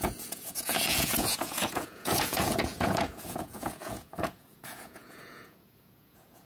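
A folded paper instruction sheet being unfolded and flattened by hand: crisp paper rustling and crackling that stops about four and a half seconds in.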